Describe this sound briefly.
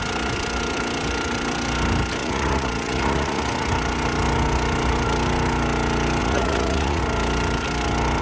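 Countyline 25-ton log splitter with its small gas engine running steadily, driving the hydraulic ram as it pushes rounds through the wedge.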